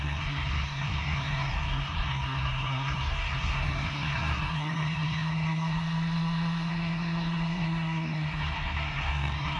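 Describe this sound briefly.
Honda sport bike's engine running hard on a track lap, heard from an onboard camera with wind rush over the microphone.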